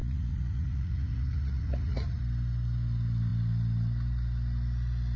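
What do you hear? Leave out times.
JCB 8008 micro excavator's small diesel engine running under hydraulic load as the machine tracks and swings its arm, its note shifting in steps as the controls are worked.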